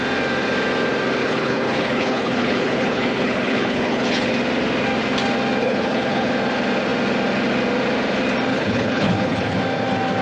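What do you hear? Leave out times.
John Deere compact tractor's diesel engine running steadily as the tractor drives, heard from the operator's seat.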